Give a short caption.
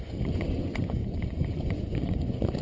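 Mountain bike running fast down a dirt forest trail: continuous tyre and trail noise, with frequent knocks and rattles from the bike over the bumps.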